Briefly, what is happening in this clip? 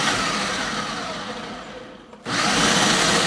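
Small electric food chopper whirring as it chops gooey dried apricots, run in three pulses back to back.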